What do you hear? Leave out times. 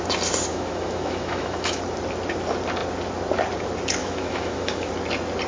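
A person eating fettuccine noodles: quiet chewing with small scattered mouth and utensil clicks over a steady low hum.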